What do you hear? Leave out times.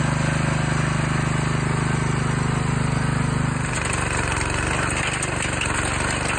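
Small gasoline engine of a garden tiller running steadily.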